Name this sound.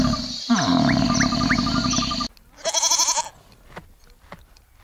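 livestock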